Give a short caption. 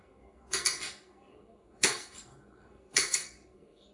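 Kitchen knife slicing through a cucumber and striking the cutting board.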